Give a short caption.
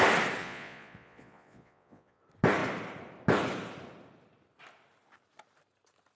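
Gunfire.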